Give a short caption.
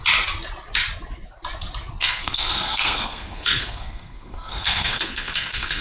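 Computer keyboard typing: irregular keystrokes.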